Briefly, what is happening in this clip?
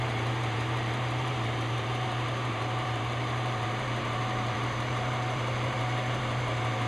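Central Machinery 4x36 belt and 6-inch disc sander switched on.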